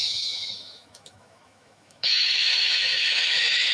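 Breath noise on a close microphone: a short breath fading out over the first second, two faint clicks just after a second in, then a longer, steady breath from just past two seconds that cuts off suddenly.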